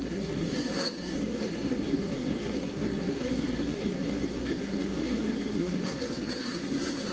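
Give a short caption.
Bench grinder motor running steadily. Several short spells of high-pitched grinding come and go as a stock GM fuel injector's pintle cap is pressed against the wheel to grind through its friction weld.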